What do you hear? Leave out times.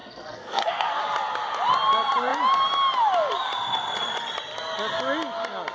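Basketball play on a hardwood gym court: the ball bouncing as it is dribbled, short sharp squeaks from shoes on the floor throughout, and voices calling out.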